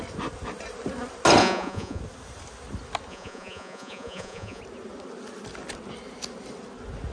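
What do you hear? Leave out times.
Honeybees buzzing steadily over an open hive box.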